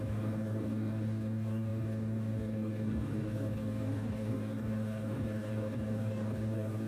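Piaggio Ape 50's 50 cc two-stroke single-cylinder engine running at a steady speed under way, an even drone that neither rises nor falls.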